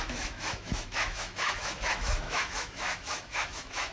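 A hand rubbing briskly back and forth over a soft surface: quick, even scratchy strokes, about four a second.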